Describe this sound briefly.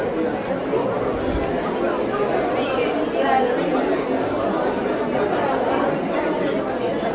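Indistinct talk of many people in a busy supermarket, steady throughout, with no single voice standing out.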